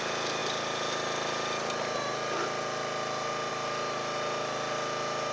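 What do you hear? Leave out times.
Small engine of a log splitter running steadily at constant speed, its pitch dipping briefly a few times.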